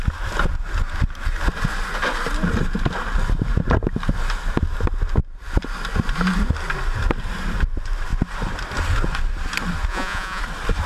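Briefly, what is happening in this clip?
Fire hose nozzle spraying water onto a building fire, a steady rushing hiss, with knocks and rumbling handling noise close to the helmet camera.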